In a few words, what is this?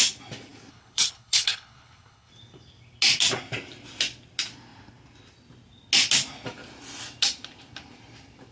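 torque wrench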